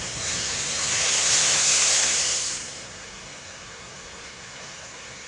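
Ocean wave crashing against black lava-rock sea cliffs. The rush of surf and spray builds over about two seconds and dies away a little after two and a half seconds in, leaving a steady lower wash of surf and wind.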